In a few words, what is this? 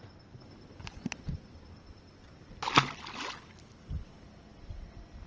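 fish splash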